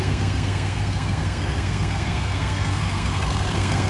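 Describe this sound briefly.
A vehicle engine idling steadily, a loud, deep, even drone.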